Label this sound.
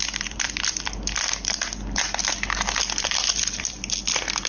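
plastic wrapper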